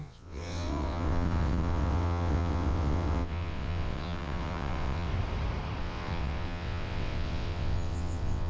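A car driving along a road, heard through a camera mounted on its exterior: a steady rush of wind and road noise.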